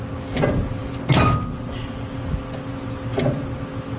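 Cast-iron front brake rotor and hub being slid onto the wheel spindle of a 1996 Ford F-150, with one sharp metallic clank that rings briefly about one and a half seconds in, and a couple of softer knocks.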